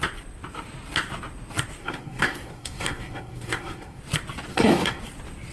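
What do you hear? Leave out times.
Kitchen knife slicing fresh ginger root on a wooden cutting board.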